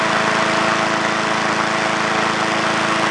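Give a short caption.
Gasoline-engine inflator fan running steadily, blowing cold air into a hot air balloon envelope during cold inflation, with an even engine hum under the rush of the fan.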